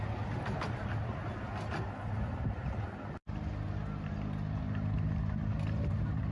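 Miniature railway train running past on its track, with scattered sharp clicks from the wheels and coaches over a steady low hum. After a break about three and a half seconds in, a steadier low mechanical hum with a clear engine-like tone continues.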